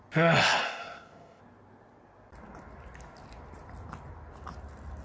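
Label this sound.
dog chewing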